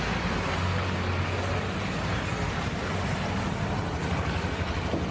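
Heavy tanker truck's engine running as it drives slowly along a rough road, under steady road-traffic noise. The low engine hum swells about a second in.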